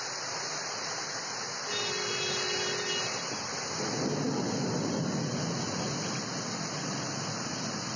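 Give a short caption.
Storm rain and wind making a steady rushing noise.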